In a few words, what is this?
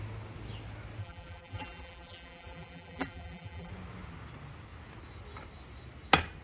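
ambience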